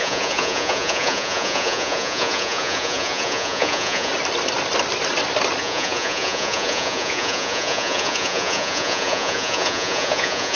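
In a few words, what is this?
rain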